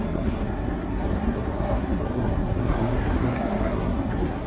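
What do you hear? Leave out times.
A train running at a station platform, a steady rumble throughout.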